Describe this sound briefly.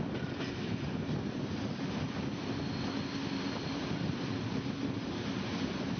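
Rail coaches of a special train hauled by a steam locomotive running along the line: a steady rumble with wheels clacking over the rail joints.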